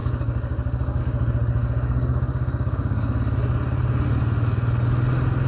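Motorcycle engine running steadily while riding, heard from the rider's seat: a low, even drone with a fast pulse.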